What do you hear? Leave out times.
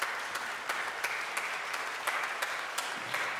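Audience applauding.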